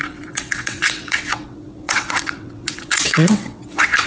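Wrapped Starburst candies clicking against each other and the thin plastic of an Easter egg as they go in. Near the end comes a cluster of louder plastic clicks as the two egg halves are pushed shut, over a faint steady hum.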